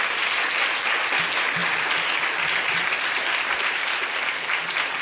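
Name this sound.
applause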